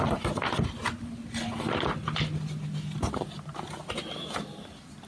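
Handling noise from a paperback picture book: scattered taps, clicks and paper rustles as it is picked up and its pages are turned. A faint steady low hum runs under it.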